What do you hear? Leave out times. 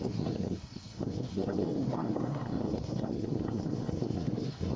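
Deutz-Fahr Agrotron 7250 TTV tractor working under load, pulling a rotary power harrow with a disc harrow through tilled soil: a loud, continuous diesel engine rumble, rough and uneven in level.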